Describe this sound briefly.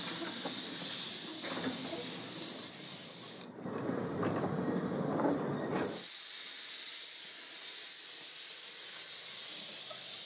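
A small narrow-gauge steam locomotive hisses loudly as it vents steam while pulling out of a tunnel.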